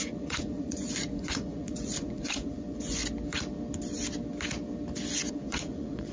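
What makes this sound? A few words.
trading cards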